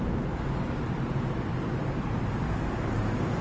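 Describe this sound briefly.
Street traffic noise.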